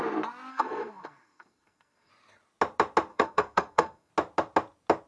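Immersion blender motor running in beetroot purée, then switched off about a second in, its pitch falling as it spins down. Then two quick runs of about eight sharp knocks, the blender's shaft tapped against the rim of the pot to shake off the purée.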